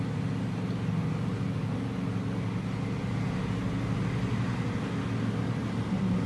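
A steady low mechanical hum with a faint hiss over it, unchanging throughout.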